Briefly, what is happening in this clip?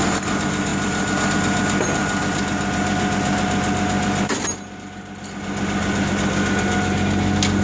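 Hyster S80XL2 forklift's LP-gas engine running steadily with a low drone.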